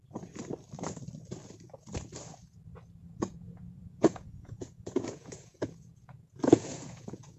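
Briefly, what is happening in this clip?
Irregular rustling and crunching from a person moving through undergrowth and dry palm debris close to the microphone, with a few sharp clicks in between.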